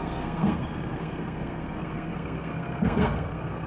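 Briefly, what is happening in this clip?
JCB 3DX backhoe loader's diesel engine running steadily as the machine drives, carrying a heavy concrete culvert pipe slung from its front bucket.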